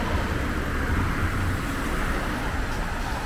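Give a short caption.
Road traffic noise.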